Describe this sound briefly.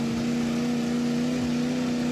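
Mud truck's big exposed engine held at high revs as its giant lugged tyres churn through deep mud.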